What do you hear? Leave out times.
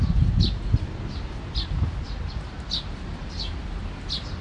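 A small songbird chirping over and over.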